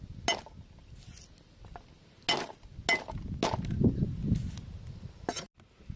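A large knife striking a wooden chopping block as garlic cloves are crushed and chopped: six sharp knocks at uneven intervals, with a low rumbling stretch for about a second after the fifth.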